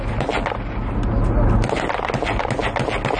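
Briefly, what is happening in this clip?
Small-arms gunfire.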